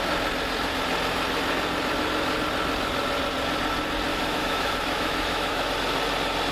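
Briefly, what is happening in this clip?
John Deere 7920 tractor's six-cylinder diesel engine idling steadily.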